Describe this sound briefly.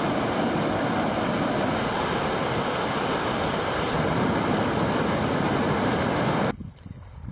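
Whitewater rapids rushing over rock ledges.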